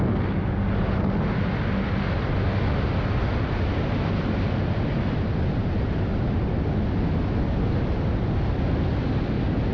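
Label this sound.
ATV engine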